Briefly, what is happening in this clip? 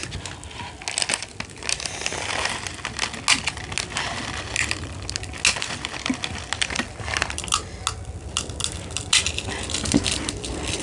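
Crisp fried finger snacks crackling as they are crushed by hand into steel bowls, with sharp clicks of spoons against the bowls scattered through.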